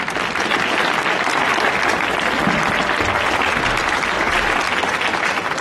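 Audience applauding, many hands clapping steadily and dying away near the end.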